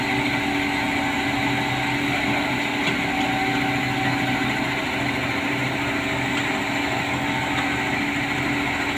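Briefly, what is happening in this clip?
Diesel engine of a truck-mounted crane running steadily at a constant speed, powering the hoist as it lifts a heavy water-tower column.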